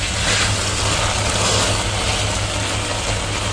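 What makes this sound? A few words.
stirring pan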